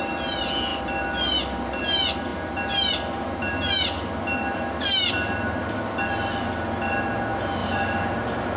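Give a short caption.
MBTA commuter train rolling slowly into a station, a low rumble building as it nears. Over it runs a steady pulsing ding, with a string of short high falling squeals.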